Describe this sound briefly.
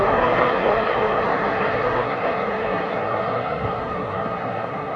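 Intermodal freight train of container wagons running away along the track: a steady wheel-on-rail rumble that fades steadily as the train recedes.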